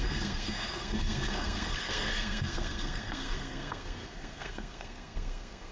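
Scattered light knocks and crunches of movement over dry, rocky ground littered with sticks, picked up by a helmet-mounted camera, over a steady low rumble.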